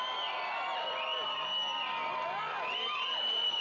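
Concert crowd cheering, with many voices whooping and screaming over each other at a steady, loud level.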